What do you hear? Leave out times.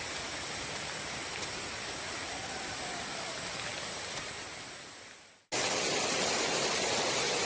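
Rushing water of a cascading waterfall, a loud steady roar in several takes that each fade out and cut sharply to the next.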